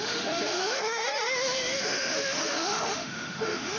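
Several radio-controlled off-road cars' small engines racing around a dirt track, their high whines overlapping and rising and falling quickly as they rev and back off.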